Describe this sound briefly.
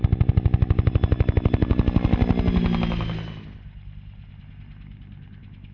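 Bell UH-1H Huey helicopter flying past, its two-bladed main rotor beating with a fast, heavy blade slap.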